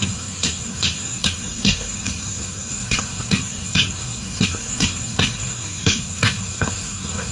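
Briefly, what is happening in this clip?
Hand hammer striking a frame of wooden poles.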